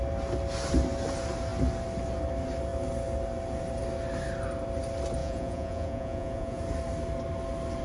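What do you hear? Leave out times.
Steady hum of a stationary Tokyo Monorail train's onboard equipment heard inside the driver's cab: several held tones over a low rumble.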